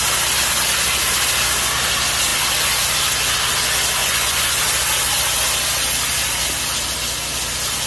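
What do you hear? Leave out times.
Low-pressure soft-wash wand spraying a steady fan of water onto weathered white cedar shingles: a constant hiss, with a steady low hum underneath.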